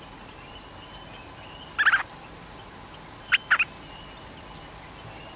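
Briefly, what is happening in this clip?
Bulbuls (นกดอกแตง) calling at a decoy cage.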